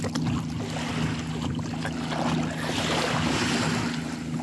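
Shallow seawater sloshing and splashing as snorkelers wade in and paddle along face-down, with wind on the microphone and a steady low hum underneath.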